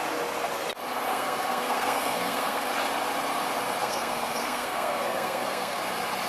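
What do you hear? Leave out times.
Komatsu crawler bulldozer and hydraulic excavators working: diesel engines running steadily under the clank and short squeaks of steel crawler tracks.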